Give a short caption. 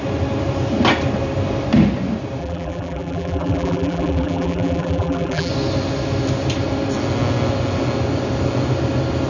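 A steady low hum.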